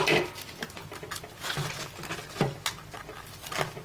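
Hands handling cardboard CD packaging. It opens with a sharp knock, then scattered light taps and soft paper rustling as a sleeve is slid out of the box.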